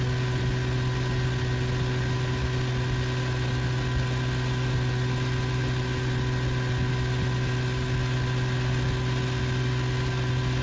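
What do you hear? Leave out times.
Boat's outboard motor running steadily at cruising speed. It has been freshly tuned up with new spark plugs.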